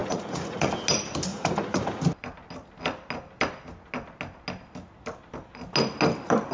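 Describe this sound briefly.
Stone pestle pounding shallot, chilli, garlic and shrimp paste in a heavy stone mortar.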